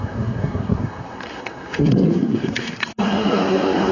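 Outdoor background noise with a brief rush of low noise about halfway through. A little before the end it cuts off suddenly, and a steady hum with a few held tones takes over.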